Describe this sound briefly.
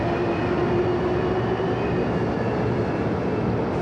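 MTR Island Line M-Train running through the underground station without stopping, heard behind glass platform screen doors.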